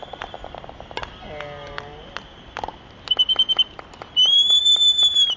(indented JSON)
{
  "title": "United States Minor Outlying Islands - Laysan albatross dancing ...",
  "date": "1997-12-27 11:15:00",
  "description": "Laysan albatross dancing ... Sand Island ... Midway Atoll ... calls and bill clapperings ... open Sony ECM 959 one point stereo mic to Sony Minidisk ... warm ... sunny ... blustery morning ...",
  "latitude": "28.22",
  "longitude": "-177.38",
  "altitude": "14",
  "timezone": "Pacific/Midway"
}